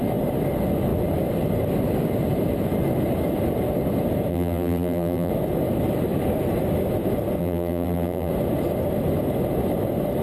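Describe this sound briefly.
Steady rush of wind buffeting a bike-mounted camera microphone, mixed with tyre and road noise, as an electric bicycle rides along at speed. A faint steady high tone runs underneath.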